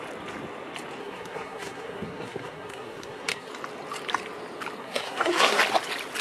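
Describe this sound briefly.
Small waves sloshing and lapping against harbour quay steps.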